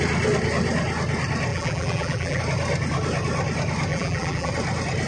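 Heavy truck's diesel engine running steadily at low speed, heard from inside the cab.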